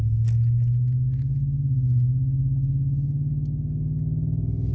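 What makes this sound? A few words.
truck exhaust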